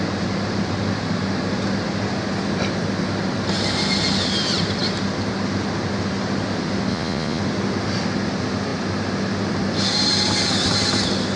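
Cordless drill driving screws into a sheet-metal electrical box cover, in two short runs about three and a half seconds in and about nine and a half seconds in. Under it, the steady hum of a running refrigeration condensing unit and its fan.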